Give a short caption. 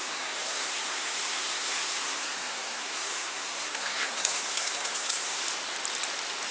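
Steady rush of fast-flowing river water over rock.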